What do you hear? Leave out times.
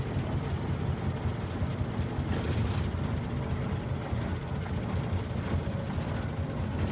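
Ruston and Hornsby LBT narrow-gauge diesel locomotive's engine running steadily with a deep low hum while it hauls a failed locomotive, heard from on board the locomotive.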